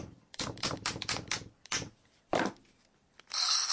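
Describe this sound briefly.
Small hammer tapping roll pins into the body of a Black & Decker cordless screwdriver: a few scattered taps.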